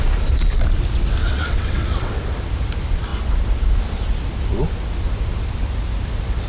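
Insects calling steadily, a high-pitched pulsing drone, over a low rumble, with a single sharp click about half a second in.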